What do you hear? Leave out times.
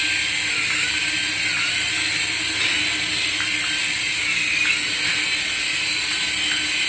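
Small toy RC helicopter's electric motors whining steadily, with a buzz from the coaxial rotors over a loud high hiss.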